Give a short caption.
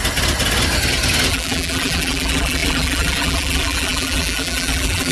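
Old Oldsmobile engine running steadily just after starting, heard close up from the engine bay.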